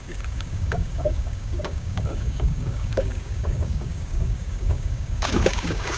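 A hooked bass splashing and thrashing at the water's surface beside a boat, loudest about five seconds in. Under it there is a steady low rumble and scattered small clicks and knocks.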